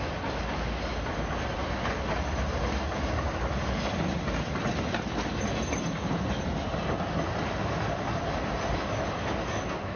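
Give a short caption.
A tram passing close by on street track, its steel wheels running and clattering on the rails.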